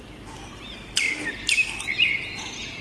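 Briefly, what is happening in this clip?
Chewing and crunching of sour green mango slices with small wet clicks.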